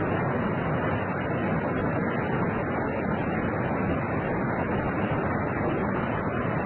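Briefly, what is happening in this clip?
Muddy floodwater rushing through a street in a flash flood, a loud, steady torrent.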